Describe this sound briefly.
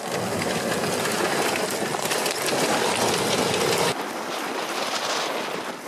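MTT tracked vehicle moving over snow.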